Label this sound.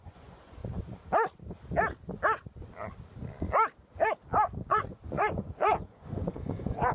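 dog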